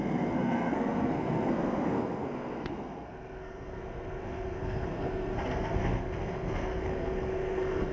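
New York City Number 1 subway train: first the heavy rumble of a train running into an underground station, then, after a sudden click about two and a half seconds in, the running noise heard inside a moving car, with a steady hum.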